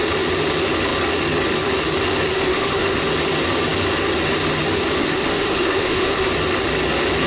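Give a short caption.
Space Shuttle solid rocket booster burning during ascent, heard through a camera mounted on the booster itself.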